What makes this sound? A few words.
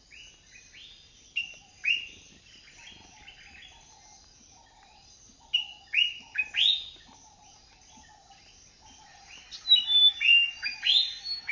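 bird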